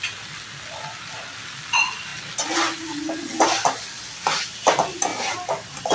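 A metal spatula stirs and scrapes fried moong dal and vegetables around a metal kadai while oil sizzles underneath. The scraping strokes start about one and a half seconds in and come quickly and irregularly.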